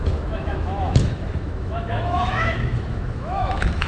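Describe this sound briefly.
Players' voices shouting and calling across the pitch, with a few sharp knocks of a football being kicked and a steady low hum underneath.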